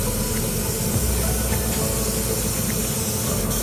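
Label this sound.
airbrush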